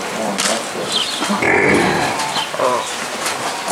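A large animal, either the cutting horse or the bison it is working, gives one short, loud, breathy blast about halfway through. Quieter sounds lie around it.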